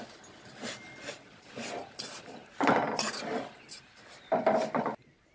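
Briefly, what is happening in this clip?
Wooden spoon stirring and scraping dry flour in an aluminium pot, in irregular strokes with a few sharp knocks of the spoon on the pot.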